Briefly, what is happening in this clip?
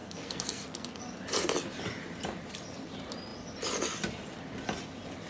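Fingers mixing rice with thin snakehead fish curry on a stainless steel plate: soft wet squishes and light clicks, with a few louder squelches spread through.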